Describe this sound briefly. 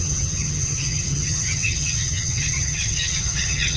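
Steady high-pitched drone of insects in two even pitches, over a low rumble, with a few faint chirps and clicks.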